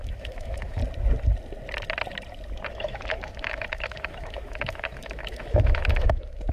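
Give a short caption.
Underwater noise picked up by a submerged camera over a coral reef: a steady, muffled water sound with a low rumble and scattered sharp clicks and crackles.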